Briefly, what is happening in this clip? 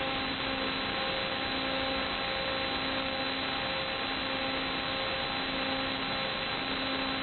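Steady electrical hum and hiss from the recording system, with several constant tones and a low tone pulsing on and off in a regular rhythm.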